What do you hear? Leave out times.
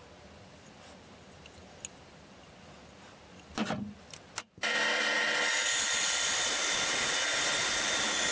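Bandsaw cutting an axe-handle shape out of a wooden blank.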